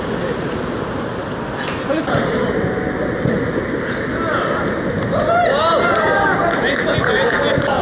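Footballers shouting and calling to each other across the pitch, busiest from about five seconds in, with a few short thuds of the ball being kicked.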